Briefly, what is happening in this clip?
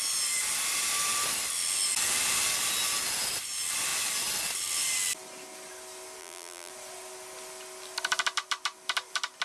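Power woodworking machinery cutting wood.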